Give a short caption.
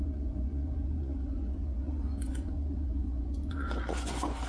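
Steady low electrical hum in a room.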